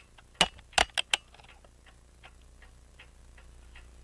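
French crystal regulator clock ticking evenly in beat from its open escapement with jewel-like pallets, about two and a half ticks a second. Several louder, irregular sharp clicks come in the first second and a half.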